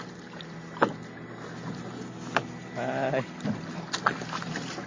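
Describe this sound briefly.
Boat engine running steadily at idle, a low drone, with scattered sharp knocks on the boat.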